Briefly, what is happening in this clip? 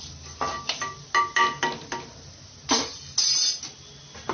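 Metal spatula stirring dry-roasting spices and lentils in an old pressure-cooker pan, scraping and clicking quickly against the metal.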